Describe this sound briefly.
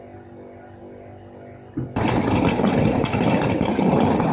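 Steady electrical hum made of several pitches.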